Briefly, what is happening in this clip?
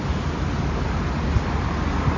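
Steady city road-traffic noise with a low engine rumble.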